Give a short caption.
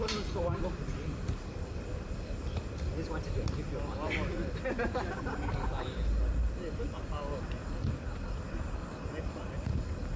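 Distant shouts and calls from players across a small-sided football pitch, with sharp knocks of the ball being struck.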